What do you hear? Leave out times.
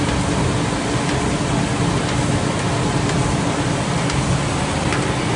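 Ibis Smart-binder SB3 booklet-binding machine running: a steady mechanical rush with a constant low hum and a few faint, scattered clicks.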